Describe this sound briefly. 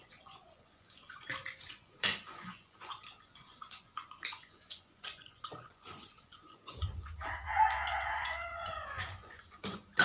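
Mouth sounds of eating snapper-head curry by hand: wet chewing, lip smacks and sharp sucking clicks.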